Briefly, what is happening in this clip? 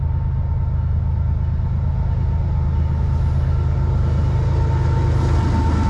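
GE ES44AC-H diesel-electric locomotive approaching at slow speed, its V12 diesel engine humming steadily and growing louder.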